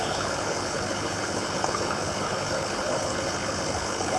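Steady hum and hiss of an aquarium tank's submersible filter running, its outflow churning the water surface, with a few faint small ticks.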